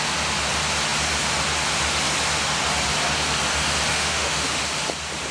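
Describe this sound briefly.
Loud, steady rush of water from a large trailer-mounted fire monitor (jet gun) rated for over 8,000 gallons per minute.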